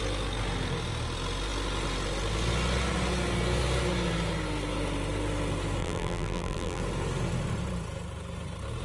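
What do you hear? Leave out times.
Kubota M6040 tractor's four-cylinder diesel engine working under load as it pulls a disc plough through sand. The engine note rises and falls repeatedly.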